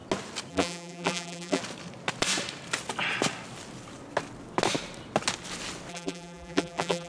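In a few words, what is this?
wood chopping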